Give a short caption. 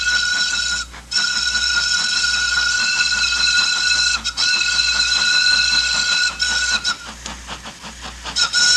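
Steam locomotive running with a steady hiss of steam.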